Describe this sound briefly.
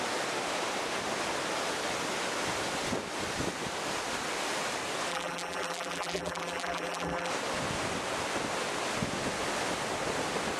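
Steady, loud rush of turbulent flood water below a dam, mixed with wind buffeting the microphone.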